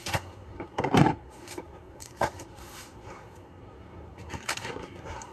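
Bacon being cut and handled on a camp table: scattered light clicks and knocks, the loudest a thump about half a second in.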